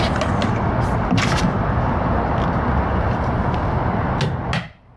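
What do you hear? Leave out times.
Sharp taps and clicks from hands handling a flashing corner against a plastic junction box and the wall, heard over a steady rushing background noise.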